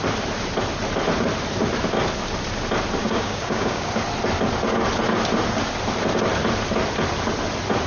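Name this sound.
rain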